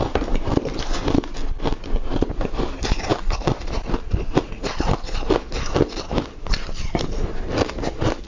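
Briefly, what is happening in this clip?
Close-miked crunching and chewing of refrozen powdery ice: a dense, continuous run of crisp crunches.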